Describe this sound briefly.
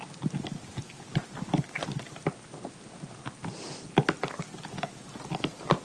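Basset hound gnawing a chew bone held between his paws: faint, irregular clicks and crunches of teeth on bone.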